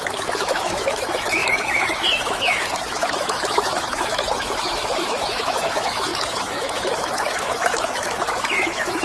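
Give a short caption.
Water trickling and pouring steadily from a bamboo fountain spout.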